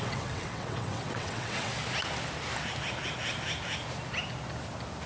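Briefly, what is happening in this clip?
Wild turkey flock with gobblers in strut.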